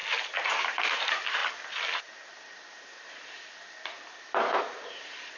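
A spoon stirring a wet mixture of grated zucchini and flour in a plastic bowl: a quick run of scraping strokes for about two seconds, a quiet pause, then two more strokes later on.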